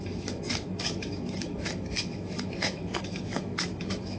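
A tarot deck being shuffled by hand: short, irregular clicks and snaps of the cards, a few a second, over a faint steady low hum.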